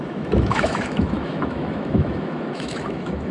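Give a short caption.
Knocks and splashes at the side of a fishing kayak as a fish is landed.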